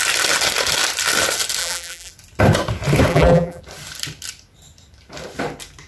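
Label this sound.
wrapper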